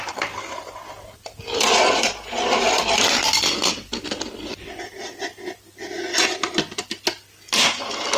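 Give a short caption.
A fingerboard's small wheels rolling and scraping over wooden boards, with sharp clacks as the board's tail and wheels hit the wood, in several short runs.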